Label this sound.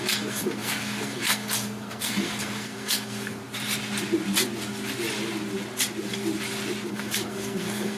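hair combing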